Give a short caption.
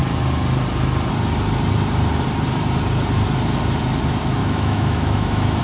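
Power generator's engine running steadily with a low, even hum.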